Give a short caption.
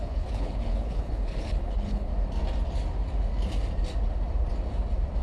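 A freight train of empty flat and box wagons rolling past close by: a steady low rumble of wheels on rail, with irregular clicks and clanks as the wheels cross rail joints.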